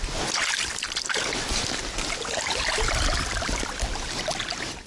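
Water splashing and trickling at the river's edge, a steady wash broken by many small irregular splashes, cutting off abruptly near the end.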